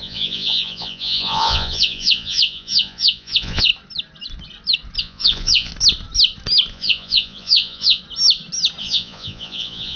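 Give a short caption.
A brood of chicks peeping steadily.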